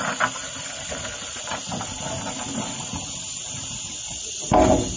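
A steady high hiss, with two sharp knocks near the end, each followed by a short ring.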